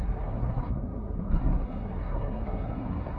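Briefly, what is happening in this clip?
Car interior road and engine noise recorded by a dashboard camera while driving: a steady low rumble, with scattered sharp clicks and knocks.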